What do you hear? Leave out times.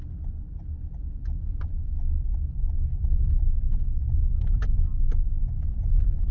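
Road and engine noise inside a moving taxi's cabin.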